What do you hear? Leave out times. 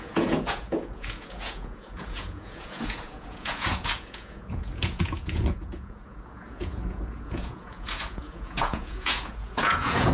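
Irregular knocks, clacks and scrapes from wooden pieces and tools being handled and set in place, some sharper and louder than others.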